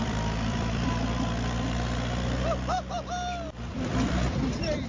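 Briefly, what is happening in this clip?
Massey Ferguson 290 tractor's four-cylinder diesel engine running steadily under load while driving a PTO grass topper through grass.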